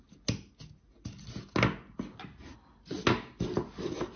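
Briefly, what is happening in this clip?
Thin wooden puzzle pieces of a tank model being pressed and slid into each other's slots by hand: irregular clicks, taps and short scrapes of wood on wood, with a few sharper snaps as pieces seat.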